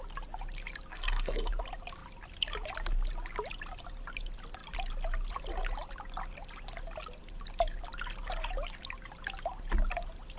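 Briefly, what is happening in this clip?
Running water trickling and gurgling steadily, full of small irregular bubbling splashes.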